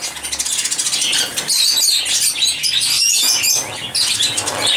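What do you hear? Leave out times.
African grey parrot crunching kernels off a corn cob with its beak: a dense, irregular crackle of small crunches and clicks.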